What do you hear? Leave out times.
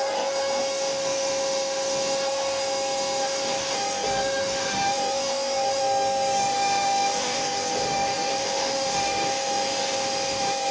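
Red canister vacuum cleaner running steadily, with a constant whine over its motor noise, as the floor brush is pushed over a hard floor.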